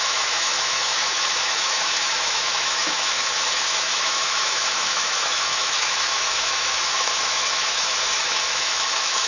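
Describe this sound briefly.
Unsmoked back bacon rashers sizzling steadily in a hot carbon steel frying pan, an even hiss that holds at one level throughout.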